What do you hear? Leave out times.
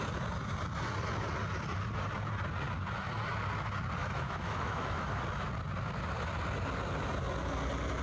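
Boeing 767-300 freighter's twin GE CF6 turbofan engines running at taxi power as the jet taxis, a steady rumbling hiss that holds level throughout.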